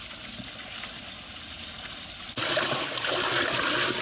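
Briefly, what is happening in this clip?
Water pouring in a sheet from a spillway in a stone pool wall and splashing into the water below, a steady rush.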